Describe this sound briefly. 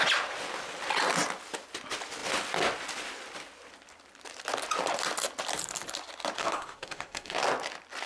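Plastic packing material crinkling and rustling as it is handled: a bag of packing fill slit open and bubble wrap pulled off a case.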